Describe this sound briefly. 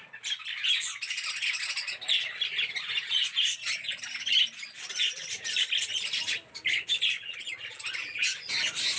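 A flock of lutino and albino budgerigars chattering, with constant overlapping chirps and squawks.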